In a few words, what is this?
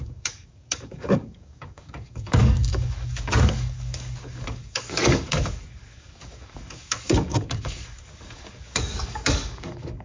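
ratchet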